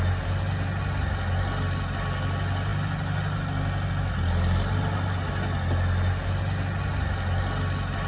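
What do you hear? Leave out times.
Heavy diesel engine of construction machinery running steadily.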